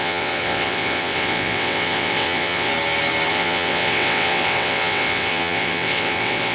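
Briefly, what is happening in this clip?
Small wooden boat's motor running steadily at cruising speed, with the rush of wash along the hull.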